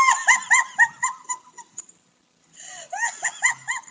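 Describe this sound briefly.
A woman laughing hard in about six high-pitched fits, each a quick run of short hoots with breaks between them. The sound comes through a Ring security camera's microphone.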